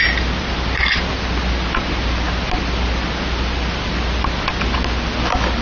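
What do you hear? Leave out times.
Zippo lighter app sounds from an iPod touch.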